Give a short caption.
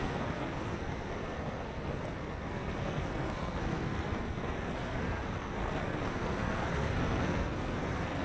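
Open-cockpit Caterham 7 at speed on track: a loud, steady rush of wind over the small onboard camera's microphone.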